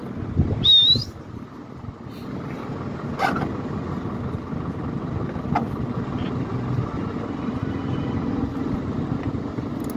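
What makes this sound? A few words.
reversing alarm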